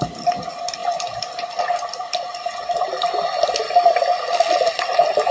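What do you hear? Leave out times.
Water heard underwater through a camera's sealed dive housing.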